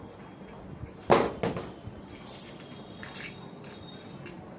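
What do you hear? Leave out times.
Metal parts of an antique kerosene Stirling engine fan clinking and knocking as its cast-iron triangular stand is fitted.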